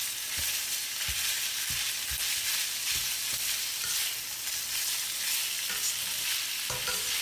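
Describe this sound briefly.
Minced beef and diced onion sizzling in an oiled nonstick wok while a spatula breaks up and stirs the meat: a steady frying hiss with frequent soft knocks and scrapes of the spatula against the pan.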